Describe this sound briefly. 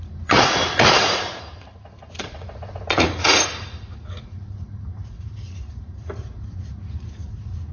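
Hammer striking a steel rivet setter held on copper rivets and burrs, setting them through a thick leather belt. Sharp, slightly ringing metal-on-metal blows come in quick groups of two to six.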